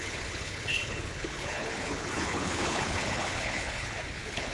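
Small waves breaking and washing up on a sandy beach: a steady rush of surf.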